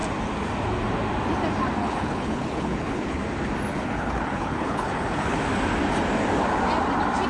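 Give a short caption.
Steady road traffic: cars and a lorry driving past on the roadway.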